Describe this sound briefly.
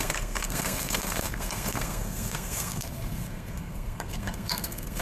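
Paper rustling and crinkling as a small keychain is unwrapped by hand.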